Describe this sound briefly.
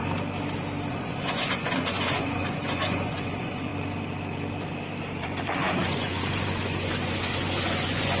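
JCB 3DX backhoe loader's diesel engine running steadily, with a few sharp knocks as it works through cut brush.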